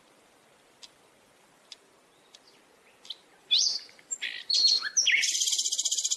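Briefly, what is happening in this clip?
A songbird singing in five separate phrases with pauses between them. Each phrase is a quick series of repeated high notes, and some end in a lower, buzzy trill.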